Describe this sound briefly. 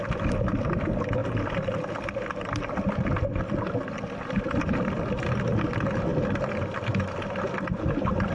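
Muffled underwater sound picked up by a diving camera: steady water noise with irregular gurgling and a constant low hum underneath.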